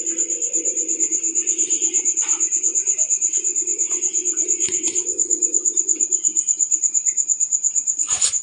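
A cricket chirping steadily: a high, rapidly pulsing tone. A low hum underneath fades out about six and a half seconds in, and a sharp click comes near the end.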